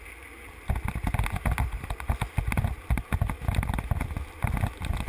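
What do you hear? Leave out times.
Wind buffeting a helmet-mounted camera microphone, mixed with the rumble of street luge wheels rolling fast on asphalt.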